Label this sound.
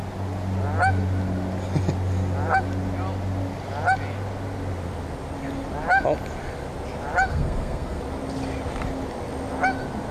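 goose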